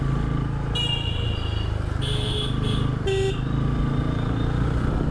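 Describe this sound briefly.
Bajaj Pulsar N160's single-cylinder engine running at low speed in slow street traffic.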